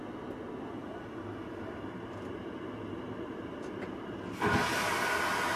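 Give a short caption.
Steady airliner cabin drone.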